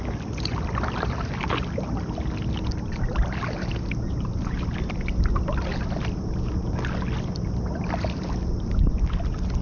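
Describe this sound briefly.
Kayak being paddled: the paddle working the water in small splashes and drips over a steady low rush.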